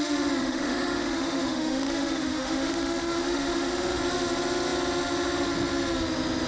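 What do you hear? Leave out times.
TenTech Thug 250 FPV racing quadcopter's brushless motors and propellers, heard from its onboard camera: a steady buzzing whine whose pitch rises and falls with the throttle.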